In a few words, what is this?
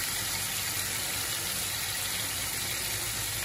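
frying fish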